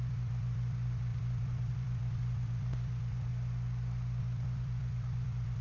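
Steady low electrical hum with no change, a faint click about three seconds in.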